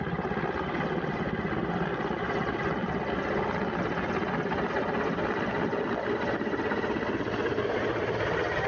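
Mi-17 helicopter's main rotor and twin turboshaft engines, loud and close, a steady rapid beating of the rotor blades as it comes in low to land at the helipad.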